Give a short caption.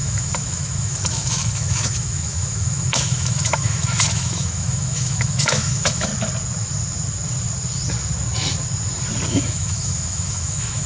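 Insects droning in one steady high-pitched tone, over a low steady rumble, with a dozen scattered sharp clicks and taps.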